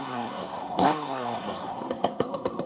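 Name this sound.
chainsaw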